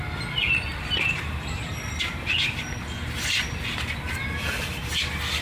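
Outdoor ambience: small birds chirping now and then over a steady low rumble, with a couple of sharp clicks.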